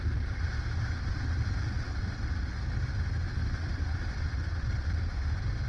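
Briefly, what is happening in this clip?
Yamaha Ténéré motorcycle cruising along a road, its engine running steadily under a heavy low rush of wind on the microphone.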